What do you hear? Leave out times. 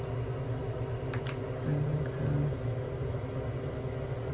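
Steady low room hum.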